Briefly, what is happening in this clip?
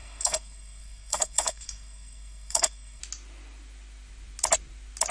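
Computer mouse clicks, sharp and short, mostly coming in quick pairs, as lines are picked two at a time with a CAD line-checking tool, over a faint steady hum.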